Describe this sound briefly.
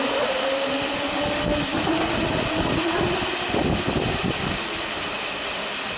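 Cardboard box rolling down a gravity roller conveyor.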